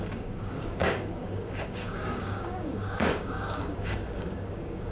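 Large wooden pestle pounding fufu of cassava and plantain in a mortar: two heavy thuds about two seconds apart.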